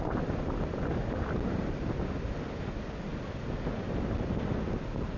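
Wind buffeting the microphone in uneven gusts over the steady wash of choppy ocean surf breaking along the beach.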